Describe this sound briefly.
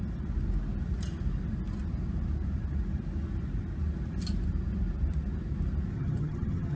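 Steady low rumble of workshop background noise.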